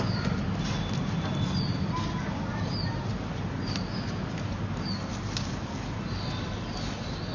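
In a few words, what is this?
bird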